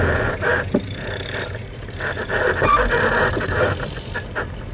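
ATV engine running hard, then easing off about half a second in to a lower, uneven run. A few sharp knocks come from the machine.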